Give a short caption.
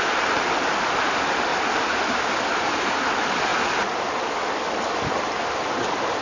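Steady rush of a shallow mountain stream flowing over rocks. A high, even hiss sits over it in some stretches and drops out and returns.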